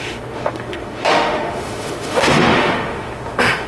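A PXG 0317 ST forged blade eight iron strikes a golf ball off a hitting mat, and the ball smacks into the simulator's impact screen. This is one sharp crack with a short ringing tail, the loudest sound, about two and a half seconds in. A lighter sharp knock comes about a second in.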